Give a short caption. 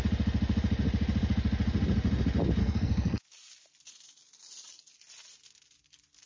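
Yamaha Grizzly ATV's single-cylinder four-stroke engine running as the ATV is driven.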